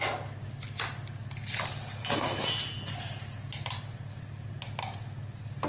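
Small plastic clicks and rustles, about ten scattered over the stretch, as plug-in power adapters and a cord are pushed together and the white Sonoff Basic plastic module is handled, over a low steady hum.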